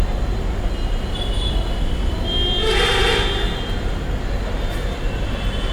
Soundscapes > Urban
Inde cars klaxons far away
In Jaipur, India,9PM 08/08/2016 Cars klaxons and a man sing far away